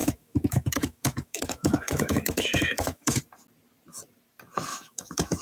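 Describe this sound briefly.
Typing on a computer keyboard.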